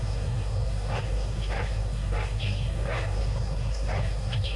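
Yellow-billed duck quacking in a string of short quacks, roughly one or two a second, with a few thin high calls in between.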